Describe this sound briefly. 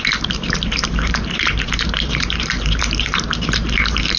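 A domestic cat lapping a liquid snack from a ceramic bowl.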